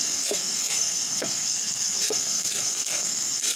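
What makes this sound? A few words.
knife chopping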